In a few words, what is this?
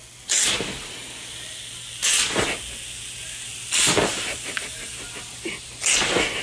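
aerosol can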